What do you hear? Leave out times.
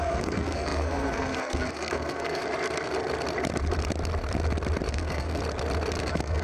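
Engineless soapbox car rolling fast downhill on asphalt: steady rushing wind on the onboard microphone with a heavy low rumble, and the hard wheels and body rattling over the road surface.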